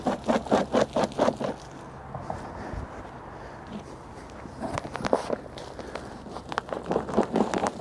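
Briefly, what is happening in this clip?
Mulch poured from a flexible rubber tub bucket onto a garden bed: irregular rustling and crackling as it slides out and lands on the soil, with scattered small clicks.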